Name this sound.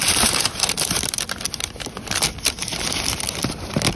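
crinkling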